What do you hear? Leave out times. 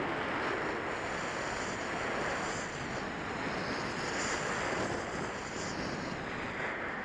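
Wind buffeting an action camera's microphone, with the hiss of skis sliding fast over packed snow during a downhill run.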